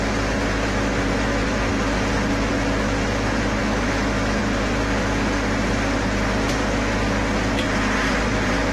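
22 kVA Able diesel generator running steadily and loud, close by, after its automatic start on a simulated mains failure, while the transfer switch counts down to put it on load.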